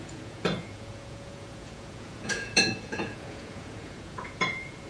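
Hard candy canes clinking against a glass mason jar as they are dipped into water, several light clinks with a brief ring, spaced irregularly.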